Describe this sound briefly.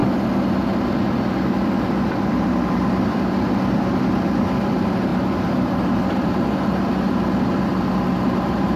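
Diesel engine of a JCB 3DX backhoe loader running steadily at an even speed as the machine works.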